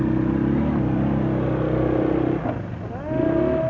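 Quad bike engine running hard under load as it climbs a wooden ramp onto a van roof, then dropping off about two and a half seconds in. Near the end a long tone rises briefly and then slowly falls in pitch.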